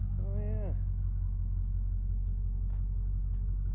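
Pickup truck engine idling with a steady low hum. A short vocal sound comes about half a second in.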